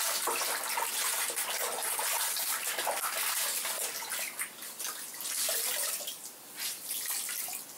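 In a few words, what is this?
water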